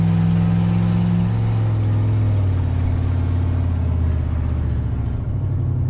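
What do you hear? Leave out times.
Big-block Chevrolet V8 of a motorhome running loud, heard from inside the cab.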